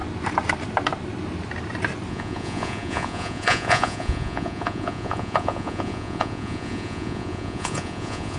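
Scattered light clicks and knocks of a hard plastic aquarium fish feeder housing being handled and turned over, with a sharp double click about three and a half seconds in.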